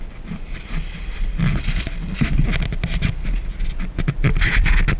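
Dry leaf litter crunching and rustling as a deer carcass is handled and moved over the forest floor, in irregular bursts with small crackles.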